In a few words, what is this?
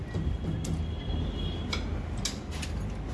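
socket wrench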